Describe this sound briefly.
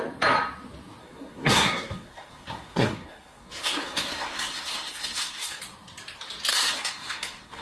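Kitchen handling: a drawer sliding and dishes and cutlery clattering.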